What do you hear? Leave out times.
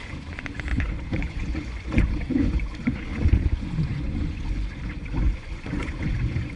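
Wind buffeting the microphone of a deck-mounted camera on a small sailing dinghy, an uneven gusting rumble, over the steady hiss of water rushing and splashing along the hull as the boat sails at speed.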